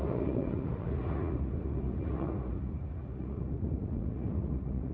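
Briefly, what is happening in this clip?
Jet engines of an easyJet Airbus A320-family airliner at takeoff thrust, climbing out after lift-off.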